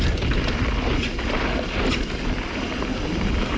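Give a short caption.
Mountain bike descending a gravel and sandy-dirt trail: wind rumbling on the onboard microphone, tyres rolling over loose ground, and the chain and frame rattling over bumps.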